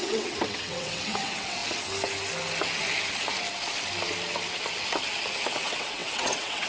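Sausage slices and spices cooking in a nonstick frying pan, with a steady sizzle and a few sharp taps scattered through.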